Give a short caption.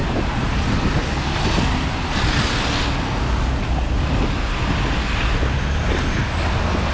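Wind rumbling on the microphone, a steady low buffeting over outdoor street ambience.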